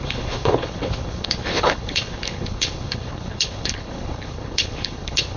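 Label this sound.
lighter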